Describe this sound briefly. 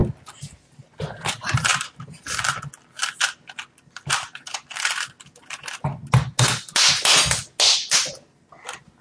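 Plastic layers of a 3x3 Rubik's cube being turned and handled in quick clusters of sharp clicks, with the cube set down on a computer keyboard and its keys tapped.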